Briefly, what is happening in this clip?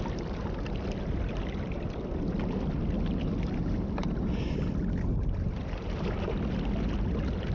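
Steady, rumbling wind noise buffeting an outdoor camera microphone, with no speech.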